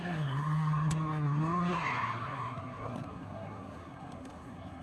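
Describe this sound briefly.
Mazda Miata's four-cylinder engine revving up and down as it is driven hard around an autocross course, with tires squealing through the corners.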